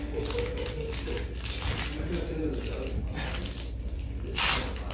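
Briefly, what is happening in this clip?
Plastic candy wrapper crinkling in a child's fingers as she works to open a small piece of hard candy: faint, irregular crackles throughout.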